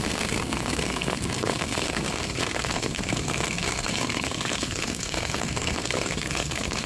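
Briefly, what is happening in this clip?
Steady rain: an even hiss of falling water with many small drop ticks, and a few louder, sharper drop hits standing out now and then.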